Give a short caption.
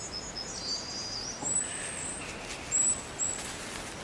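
Small birds singing in runs of quick, high, falling chirps over a steady outdoor hiss: meadow ambience.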